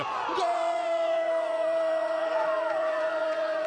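Football commentator's drawn-out goal cry, one vowel held on a single steady pitch from about half a second in, over a stadium crowd cheering.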